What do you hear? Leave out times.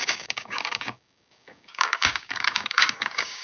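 Plastic clicks, snaps and handling noise from a Sony Walkman WM-BF44 cassette player's casing and cassette door being fitted and worked by hand, with a scattering of sharp single clicks.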